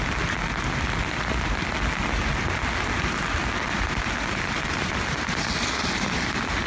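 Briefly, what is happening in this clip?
Steady rain falling on garden foliage, an even patter with scattered drop ticks.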